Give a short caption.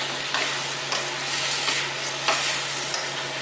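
Chicken, chestnuts and mushrooms sizzling in a stainless steel saucepan over a gas flame, with a steady low hum underneath.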